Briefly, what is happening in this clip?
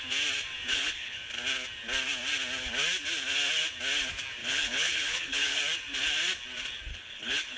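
Off-road dirt bike engine revving up and down over and over as it is ridden hard along a rough trail, with clattering knocks from the bike over the ground.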